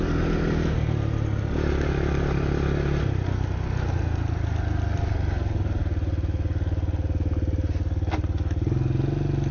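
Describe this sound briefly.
Yamaha Raptor 700R quad's single-cylinder engine running under way at a fairly steady pitch. The engine note drops and picks up again several times as the throttle or gear changes.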